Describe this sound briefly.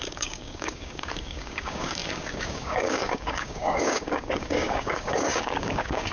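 Close-miked eating: a person slurping starch glass noodles in minced-pork sauce and chewing wetly, with a few longer slurps standing out among many short mouth sounds.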